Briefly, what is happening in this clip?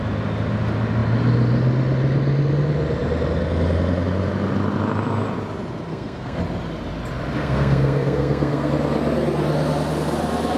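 Scania R 500 V8 diesel truck with open exhaust pipes pulling away and accelerating through its gears, the engine note rising in steps.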